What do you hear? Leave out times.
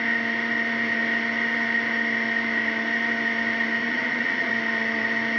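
Electric blender running, mixing orange juice, zest, eggs and oil into a liquid batter.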